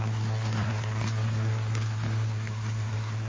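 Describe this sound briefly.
Heavy rain falling, with many sharp drop clicks close to the microphone, over a steady low hum.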